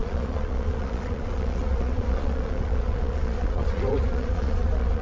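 Honeybees buzzing, a steady hum of many bees.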